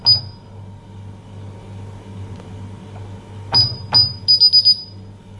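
Paradox alarm keypad beeping as its keys are pressed: two short high beeps at the start, two more about three and a half seconds in, then a quick run of about five short beeps. That run is the keypad's confirmation tone that the entry was accepted.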